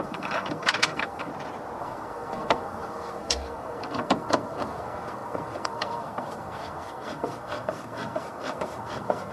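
Screwdriver turning stainless countersunk screws into threaded rivet nuts through an aluminum rod-holder base: scattered metallic clicks and scraping, then a run of evenly spaced clicks, about two or three a second, in the second half.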